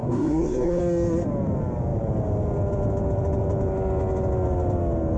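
Honda CR85 two-stroke single-cylinder engine running hard as the motocross bike is ridden. The engine note is held high at first, changes about a second in, then slowly falls. Wind rumbles on the microphone.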